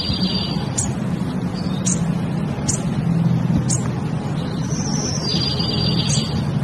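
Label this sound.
owl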